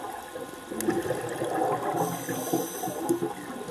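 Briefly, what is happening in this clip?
Scuba diver breathing through a regulator, heard underwater.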